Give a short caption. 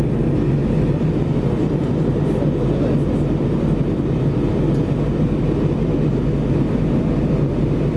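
Steady drone of engines and rushing air inside the cabin of an Airbus A320-family airliner climbing after take-off, with a constant low hum under it.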